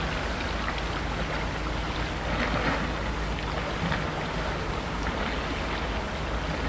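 Wind and choppy water at the shore: a steady low rumble of wind on the microphone under an even hiss of small waves.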